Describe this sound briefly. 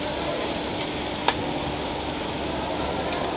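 Metal parts of an automatic can seamer being handled and fitted by hand: a few sharp clicks and clinks.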